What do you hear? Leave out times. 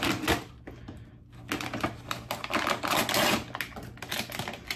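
Small candies clattering into a nearly full candy jar: three spells of rapid rattling clicks with short pauses between them.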